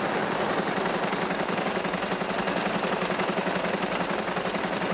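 Newspaper web printing press running at speed: a steady mechanical noise with a low hum and a fast, even beat from the rotating machinery.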